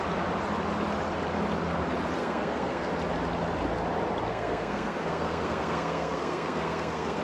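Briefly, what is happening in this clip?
Steady rushing of a shallow, rocky freestone stream flowing fast around the wading angler.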